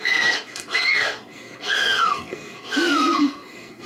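Children's breathy, high-pitched shrieks and squeals in rough play, about four in a row, several falling in pitch.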